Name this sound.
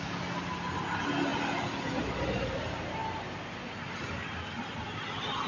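road traffic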